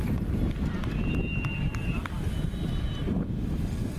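Outdoor soccer-field ambience: wind rumbling on the microphone under indistinct spectators' voices. About a second in, a high steady whistle tone is held for just over a second.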